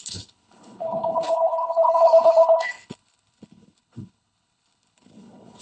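A phone ringing: one ring of about two seconds, a fast warbling trill on two steady notes.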